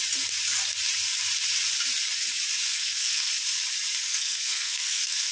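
Chopped onion, garlic, ginger and green chillies sizzling in a little oil in a kadhai, with a steel spatula scraping and stirring through them. They are being fried until the onion turns light brown.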